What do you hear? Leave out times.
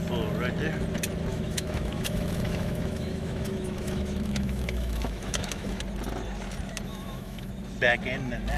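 Vehicle engine running steadily from inside the cab while driving slowly over a rough dirt road. Its pitch steps a few times, and sharp knocks and rattles of the body and suspension come over the bumps.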